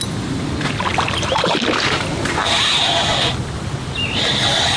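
Spinning reel cranked in two short spells while a hooked fish is brought in through the water, with water splashing; the loudest moment comes a little under two seconds in.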